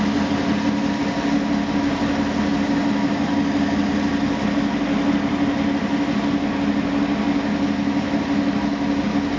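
A passenger ship's engine running steadily while the ship is under way, a constant drone with a strong low hum.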